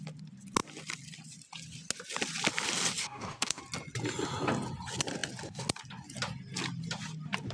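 Steel bonsai scissors snipping leaves off a young bonsai's stem: many sharp, irregular clicks of the closing blades.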